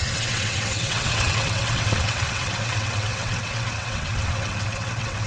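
Plastic fidget-spinner pop-it flicked into a spin at the start, then spinning steadily close to the microphone.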